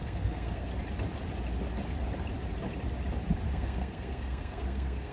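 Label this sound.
rain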